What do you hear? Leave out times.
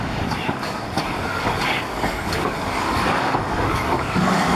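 GWR 28xx class 2-8-0 steam locomotive No. 2807 rolling slowly past, its wheels and coupling rods giving irregular clicks and clanks.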